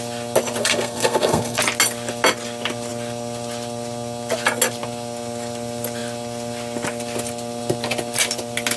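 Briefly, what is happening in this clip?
A steady machine hum runs under scattered knocks and clatter of loose concrete block and rubble being worked by hand.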